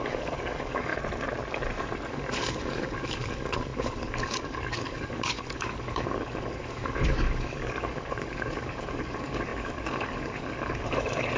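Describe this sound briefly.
Pot of chicken stewing in broth boiling gently on the stove.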